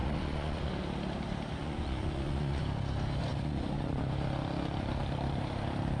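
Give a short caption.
Engine running at a steady pitch.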